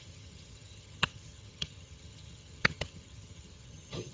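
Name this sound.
gas burner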